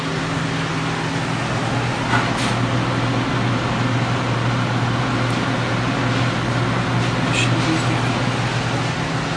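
Commercial reach-in freezer's refrigeration system running steadily while it pulls down in temperature: a constant low hum with fan and air noise, and a few faint ticks.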